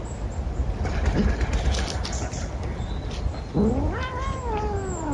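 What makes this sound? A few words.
cat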